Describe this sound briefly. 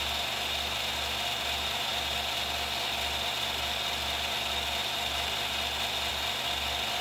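Film projector running steadily: a continuous mechanical whir over a low, evenly pulsing throb.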